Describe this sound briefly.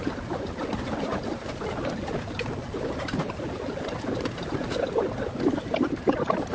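Busy restaurant background noise: a steady mid-pitched hubbub, dotted with short clicks of a metal spoon and chopsticks against a ceramic bowl.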